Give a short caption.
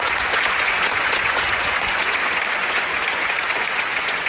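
Large stadium crowd applauding steadily, a dense patter of many hand claps.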